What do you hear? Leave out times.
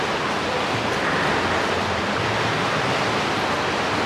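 Steady rushing ambience of an indoor swimming pool hall: water washing in the pool and its overflow gutters, echoing in the hall.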